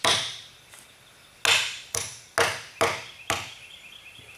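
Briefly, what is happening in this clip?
A hammer striking a hardened disk of matsuyani, a brittle pine-rosin and plaster pitch, cracking it into chunks.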